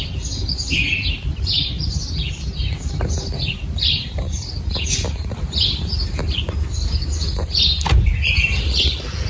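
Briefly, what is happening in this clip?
Small birds chirping.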